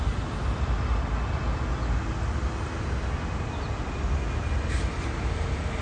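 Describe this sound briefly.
Road traffic: a steady low rumble of passing vehicles, with one vehicle engine accelerating past.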